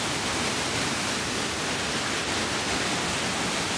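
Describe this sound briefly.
Mountain creek rushing over boulders in a steep whitewater cascade.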